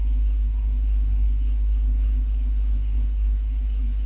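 Steady low electrical mains hum, with a fainter steady higher tone above it.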